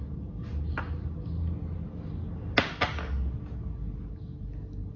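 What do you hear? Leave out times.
Low steady background hum with a few sharp clicks.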